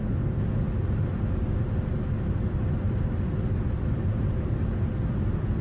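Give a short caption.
Steady cabin noise of a Boeing 787-9 airliner in flight: an even rush of airflow and engine noise, heaviest in the low end.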